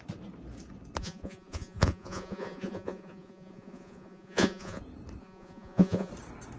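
Scattered clicks and knocks of hard plastic as the clear lid and parts of an Insignia portable ice maker are handled, with a few sharper taps standing out.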